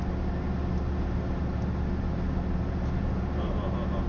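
Inside a heavy truck's cab at steady motorway cruising speed: a constant low drone of the diesel engine with road and tyre noise.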